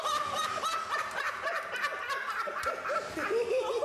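Several people laughing together, many voices overlapping in quick repeated pulses of laughter.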